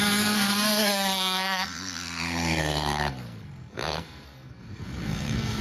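Honda CR two-stroke motocross bike engine running at high revs. About two seconds in it revs up with a steeply rising pitch that cuts off sharply. A short throttle blip follows, then the engine builds again near the end.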